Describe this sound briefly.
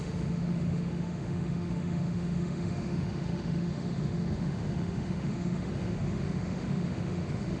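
Steady engine and road hum heard inside a car's cabin while driving, with a few short louder swells as other vehicles pass.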